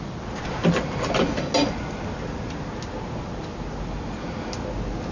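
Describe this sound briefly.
Small metal hardware clinking and rattling: nuts and screws handled and fitted by hand to a small metal strap on an antenna element.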